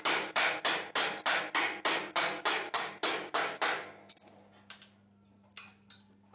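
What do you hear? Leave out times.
Hammer chipping slag off fresh arc welds on a steel door hinge.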